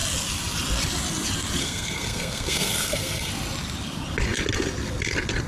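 Aluminium basin being handled and shaken: faint background hiss, then a quick run of sharp knocks and clinks against the metal bowl about four seconds in.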